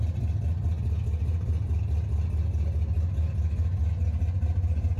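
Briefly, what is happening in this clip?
1966 Chevrolet Chevelle's engine idling steadily, a loud, even, low exhaust sound.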